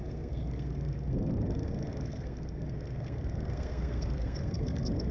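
Steady low drone of a charter fishing boat's engine running, with a louder noisy swell about a second in.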